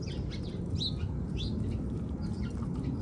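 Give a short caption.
Small backyard birds at a feeder chirping with many short high calls, and wings flapping as they come and go.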